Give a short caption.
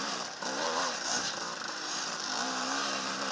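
Off-road motorcycle engine revving up and down at low speed on a rocky trail climb.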